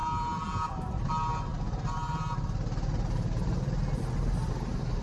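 TVS Raider 125's single-cylinder engine and exhaust running under way with wind rush, while a vehicle horn sounds three short times in the first few seconds.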